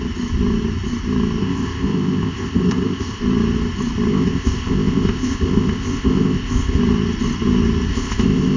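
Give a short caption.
Nursing mother cat purring steadily: a continuous, close, low rumble with a fine rapid pulse.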